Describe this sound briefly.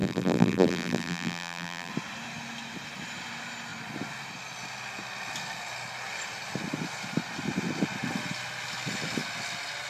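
Massey Ferguson tractor engine running steadily as the tractor pulls an implement across a ploughed field.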